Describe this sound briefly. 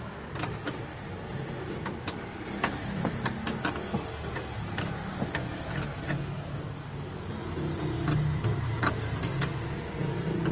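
Scattered sharp clicks and knocks from hands and tools working at a pickup seat's base and floor mounting bolts, over a steady low hum inside the cab.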